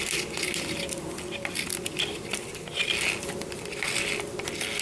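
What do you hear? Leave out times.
Scattered light clicks, scrapes and rustling of hands and tools working at an opened electric drill's gearbox as grease is packed around the gears.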